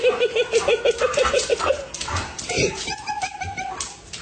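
Young German Shepherd giving a fast run of short, whining yelps, about seven a second, for the first two seconds, then softer whines while it is wrestled.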